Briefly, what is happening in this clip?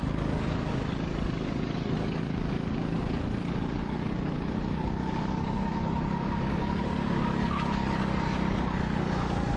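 Racing kart engines running hard through a race heat. The engine note sags and climbs slowly as the karts brake and accelerate, over a steady rush of noise.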